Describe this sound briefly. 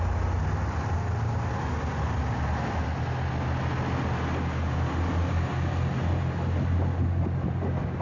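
Diesel railcars: a KiHa 187 limited express's diesel engines run loud with rail noise as it pulls out on the adjacent track.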